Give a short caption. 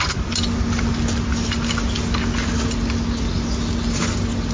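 Scattered light metallic clicks and taps as a rescue stabilization strut is backed out and extended against an overturned car. Under them runs a steady low hum.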